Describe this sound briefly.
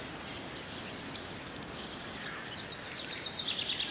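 Songbirds singing: repeated short phrases of chirps that fall in pitch, over a faint steady hiss.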